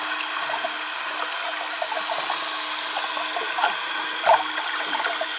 boat motors in the Daugava river